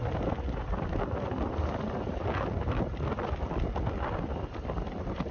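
Wind buffeting the microphone on a moving motor scooter, a steady loud rumble with the vehicle's running noise underneath.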